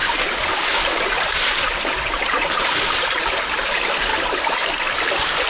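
Small stream at low water in the dry season, trickling gently and steadily.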